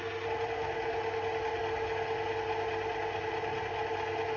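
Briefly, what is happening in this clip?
Recorded idling sound of an SNCF BB 66000 diesel locomotive, played through small ESU SugarCube 15x11 mm loudspeakers on a model locomotive. It is a steady engine idle with a strong steady hum.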